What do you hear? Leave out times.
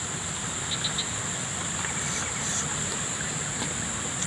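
Insects chirring steadily at a high pitch, over a low steady rumble.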